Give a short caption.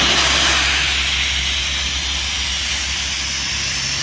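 Pressure-washer lance jetting water at close range onto stone paving slabs to blast off chewing gum: a steady loud hiss of spray, with a steady low hum underneath and the spray swelling briefly a few times as the lance moves.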